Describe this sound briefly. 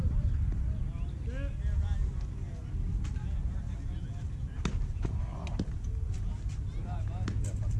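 Wind rumbling on the microphone over faint voices of players and spectators calling out, with a few sharp knocks along the way.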